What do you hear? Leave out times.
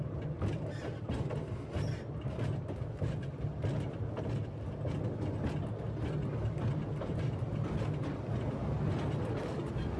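Steady rumble of a moving narrow-gauge train carriage, with its wheels clattering and knocking irregularly over the track.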